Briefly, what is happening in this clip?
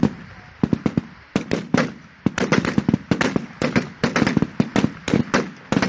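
Rifle fire from many competitors shooting along a match firing line.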